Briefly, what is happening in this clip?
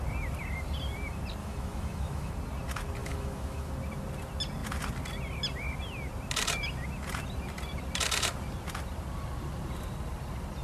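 Wetland ambience.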